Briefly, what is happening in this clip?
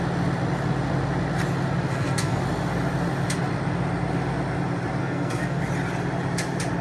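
A steady low mechanical hum, with a few light, sharp clicks of metal spatulas on a steel cold plate as frozen ice cream is scraped up into rolls.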